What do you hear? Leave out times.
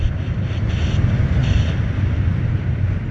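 Wind buffeting the microphone, with road noise, while riding a Volta BCN Sport electric motorcycle.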